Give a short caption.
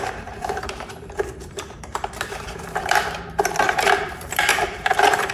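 Plastic wiring connectors and braided harness clicking and rattling against the motorcycle's plastic parts as they are pulled through a tight gap one at a time: an irregular string of small clicks and rustles.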